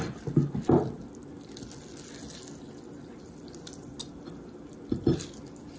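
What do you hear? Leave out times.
Wet blanched kale being squeezed and pressed into a pie crust by hand.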